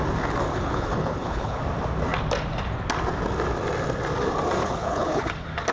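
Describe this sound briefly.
Skateboard wheels rolling over stone paving, broken by sharp clacks of tail pops, landings and the board striking granite ledges, repeated over several tricks. There are longer stretches of scraping as the board slides along the ledges.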